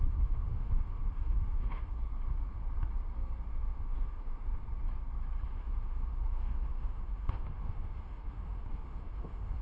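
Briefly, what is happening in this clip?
Wind buffeting the camera's microphone, a heavy low rumble that rises and falls, with a few faint clicks.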